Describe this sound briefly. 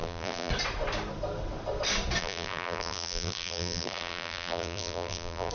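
Backgammon checkers and dice clacking on the board: scattered light clicks and clatters.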